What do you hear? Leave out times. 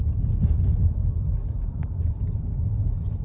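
Steady low rumble of a car cabin while driving, with a few light clicks and rustles from the phone being handled.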